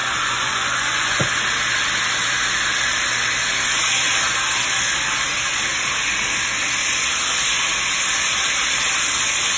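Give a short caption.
Water sizzling and bubbling in a hot enamelled cast-iron Dutch oven as it deglazes the browned meat drippings to start a gravy.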